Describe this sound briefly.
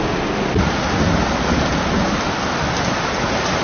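Rushing floodwater.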